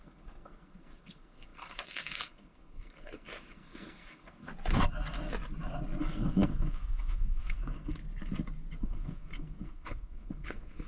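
A person biting into and chewing a freshly made avocado, egg and cheese sandwich, with crunching and mouth noises. The chewing turns louder and denser from about five seconds in.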